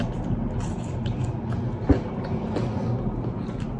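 Close-up, quiet mouth sounds of a person biting into and chewing a grilled green onion, with faint wet clicks and one sharper click a little over one and a half seconds in.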